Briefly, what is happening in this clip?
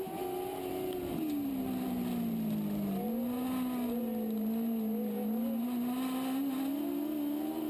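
On-board sound of a dwarf race car's engine at race pace on a dirt oval.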